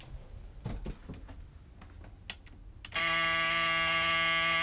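A few faint knocks of moving about, then about three seconds in the boat's helm engine-alarm buzzer comes on with a loud, steady electric tone. The ignition key has been switched on and the main engine is not yet running.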